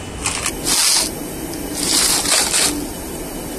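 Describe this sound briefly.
Handling a plastic storage jar of rice: a few clicks as the lid comes off.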